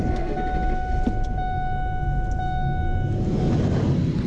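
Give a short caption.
Ford F-150 4.6L V8 being cranked with the key: a few clicks.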